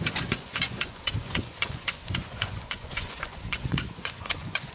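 Small twig-and-kindling campfire crackling: a quick, irregular run of sharp pops and snaps, several a second.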